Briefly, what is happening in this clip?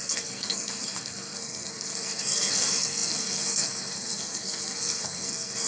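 Paneer tikka skewers sizzling faintly on an oiled iron tawa, a steady soft hiss of cooking, with a few light ticks as the skewers are turned.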